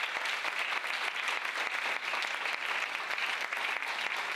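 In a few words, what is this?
applause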